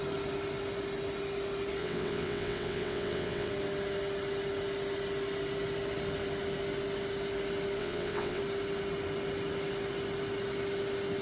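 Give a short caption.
Holztek HT-R4F four-head CNC nesting router running, a steady whine over an even rushing hiss from its dust extraction.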